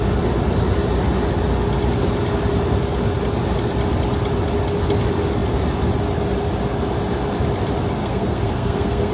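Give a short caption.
Truck cab interior while cruising on the highway: steady engine and road rumble with a constant hum.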